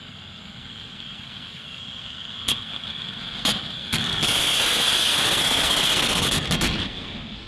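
Jet dragsters' GE J85 afterburning turbojets. A steady high turbine whine builds, broken by sharp bangs about a second apart as the afterburners pop. Then comes a very loud, continuous afterburner blast for about three seconds as they launch, and it fades as the cars pull away down the track.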